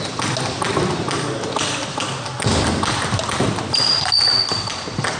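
Table tennis rally: the ball clicking off the paddles and bouncing on the table in a quick irregular series of sharp hits. A short high squeak sounds near the middle.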